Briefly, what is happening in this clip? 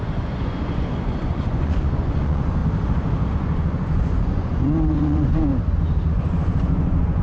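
Wind rushing over a bike-mounted camera's microphone while riding, mixed with road traffic going by.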